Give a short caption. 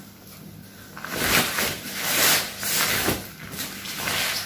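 Plastic sauna suit and a jacket rustling and crinkling in irregular bursts as the jacket is pulled on over the suit.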